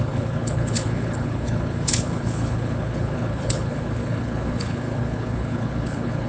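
Light clicks and taps of the sectioned MIL whip's segments being slotted together by hand, a few scattered clicks over a steady low hum.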